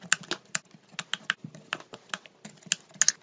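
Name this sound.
slime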